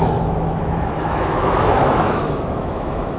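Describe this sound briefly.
Passing road traffic.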